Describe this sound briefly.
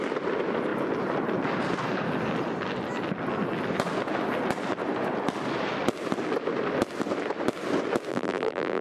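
Many consumer fireworks and firecrackers going off at once: a continuous, dense crackle of rapid bangs and pops with no break.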